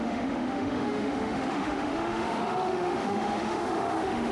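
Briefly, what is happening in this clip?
Engines of several street stock race cars running together at racing speed, their pitches rising and falling as the cars go round the track.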